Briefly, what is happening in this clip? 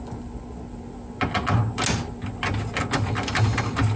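Irregular clicks, taps and knocks of the Technics RS-BX707 cassette deck's plastic and metal parts being handled during disassembly, with a few sharper knocks among lighter clicking and short pauses in between.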